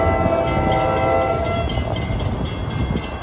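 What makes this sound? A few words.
train horn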